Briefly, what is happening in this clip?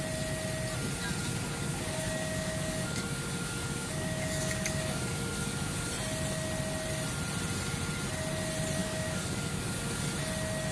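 Level-crossing warning alarm ringing on and off in a steady repeating pattern of two alternating tones.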